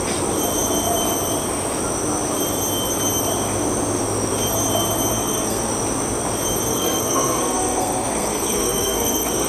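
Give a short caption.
Forest insects calling.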